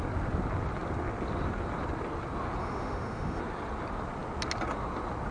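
Wind rumbling on an action camera's built-in microphone during a bicycle ride, with bicycle tyres rolling over brick paving. A few sharp clicks come close together about four and a half seconds in.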